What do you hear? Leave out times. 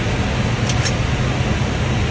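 Steady cockpit noise on the flight deck of an Airbus A320 on final approach: rushing airflow and engine sound with a strong low hum, unchanging throughout.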